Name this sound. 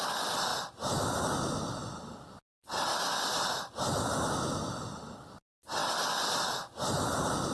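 breathing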